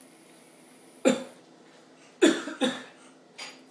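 A man coughing three times in quick succession, then once more faintly, after inhaling a strong hit from a vape box mod set at 4.5 volts on a 1.5-ohm atomizer.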